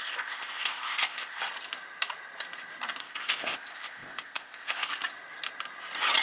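Light, irregular plastic clicks and taps from a one-handed bar clamp being worked and handled on the plane's foam nose, with a louder rustle of handling noise near the end.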